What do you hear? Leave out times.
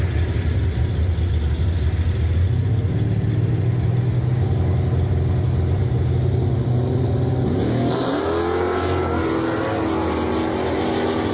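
Supercharged 392 (6.4 L) Hemi V8 of a RAM drag truck running steadily at the starting line.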